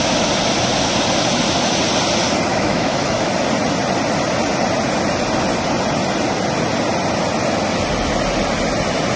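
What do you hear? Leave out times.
A steady rushing noise that changes abruptly several times.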